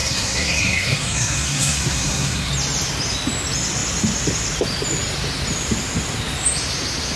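Birds chirping over a steady outdoor hiss, with a few soft taps and clicks as a utensil spoons a sautéed filling from a frying pan into a whole chicken; the sharpest tap comes about four and a half seconds in.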